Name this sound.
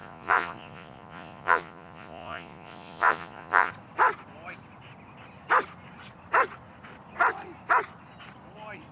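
dog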